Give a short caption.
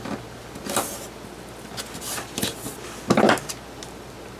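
Double-sided adhesive tape pulled off its roll and laid along the edges of a cardstock piece. Irregular short crackles and taps come through as the paper and tape roll are handled on the table.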